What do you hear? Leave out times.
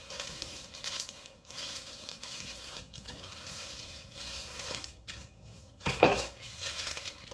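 Baking paper crinkling and rustling under a wooden rolling pin as dough is rolled out between two sheets, in repeated uneven strokes.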